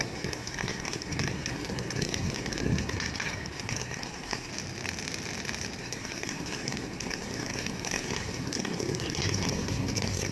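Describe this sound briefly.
Rubbish and dry grass burning, crackling with many scattered sharp pops.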